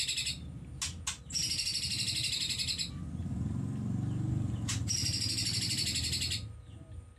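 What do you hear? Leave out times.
White-rumped shama singing: first a quick run of repeated notes and some whistles.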